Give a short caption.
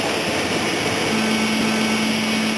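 Steady whooshing run of an industrial panel-processing woodworking machine and its dust extraction.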